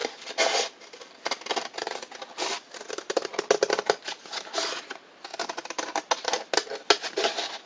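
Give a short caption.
Scissors cutting into a paper plate: a long run of short snips through the paper, with brief pauses between runs.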